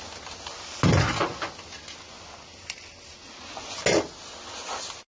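Two sharp knocks about three seconds apart, the first the louder, as the wooden blank and the bar clamp are handled on the workbench. Then the sound cuts out abruptly.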